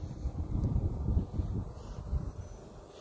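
Wind noise on the phone's microphone: an uneven low rumble with no other clear sound.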